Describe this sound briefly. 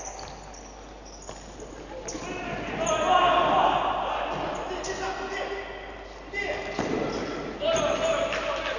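A futsal ball being kicked and bouncing on a wooden parquet floor, echoing in a large hall, with players calling out to each other on the court.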